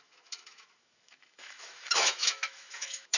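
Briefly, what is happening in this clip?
Hand-tool and sheet-metal work on the front end of a Massey-Harris 30 tractor: scattered knocks, clanks and scrapes as the grille and hood are unbolted and worked loose.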